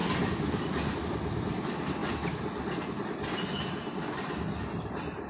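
A steady low rumble that slowly fades, opening with a sharp click.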